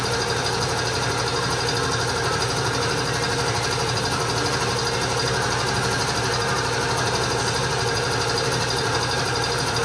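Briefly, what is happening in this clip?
Steady mechanical hum of a running machine, with a constant low drone that does not change.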